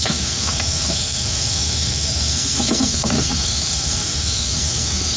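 Steady background hiss with a few light clicks and knocks from handling the plastic headlight housing, two near the start and a short cluster about halfway through.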